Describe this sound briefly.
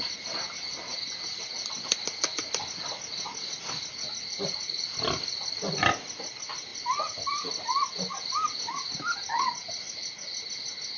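Crickets chirping in a steady, fast pulsing trill at two pitches. Close by are a puppy and a kitten snuffling and scuffling.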